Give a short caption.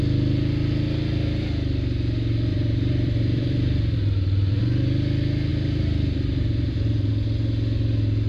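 ATV engine running under changing throttle while riding a dirt trail, its note rising and falling.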